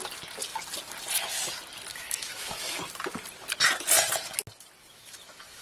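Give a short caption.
A hand mixing rice into bean soup on a metal plate: wet squelching with small clicks and scrapes of fingers against the plate.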